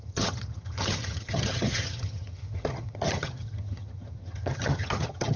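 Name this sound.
card pack wrapper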